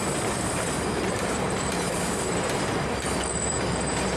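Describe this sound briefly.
GO Transit bilevel passenger train rolling slowly over curved station track, its steel wheels squealing in thin steady high tones over a continuous rumble.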